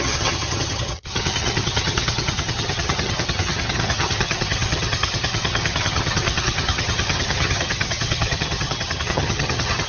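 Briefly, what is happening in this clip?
Engine-driven stone-grinding machine running steadily with a fast, even beat and some clatter.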